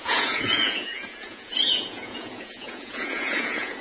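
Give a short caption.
Rural outdoor ambience: a steady high-pitched hiss with a few faint, scattered bird chirps.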